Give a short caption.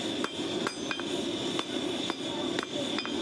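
Hand hammer striking a red-hot horseshoe rasp on an anvil, forging it into a blade.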